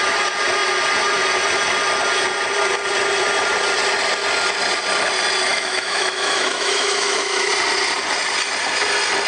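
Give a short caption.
Small horizontal metal-cutting bandsaw running steadily, its blade cutting through an aluminum intercooler tube, a steady whine over the rasp of the cut.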